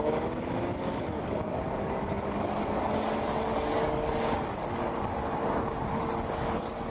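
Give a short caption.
Classic rally cars' engines running on the road.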